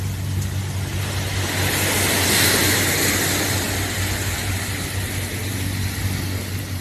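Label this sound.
waves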